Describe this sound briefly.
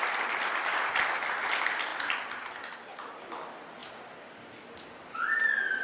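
Audience applauding.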